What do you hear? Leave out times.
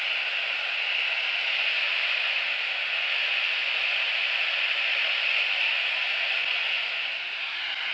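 A Sainsonic handheld dual-band radio gives a quick run of short beeps.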